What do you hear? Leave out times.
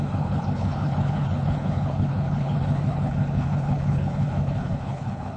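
Diesel locomotives, an EMD RS1325 switcher with an F-unit, running slowly through a yard: a steady diesel engine drone.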